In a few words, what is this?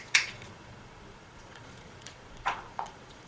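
bean pods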